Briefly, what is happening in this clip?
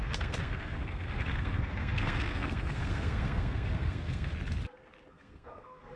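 Wind buffeting a helmet-mounted camera's microphone and the rumble and rattle of a mountain bike riding fast over a dirt singletrack.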